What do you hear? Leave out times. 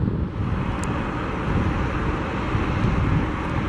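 Boeing C-32A's twin Pratt & Whitney PW2040 turbofans at taxi power.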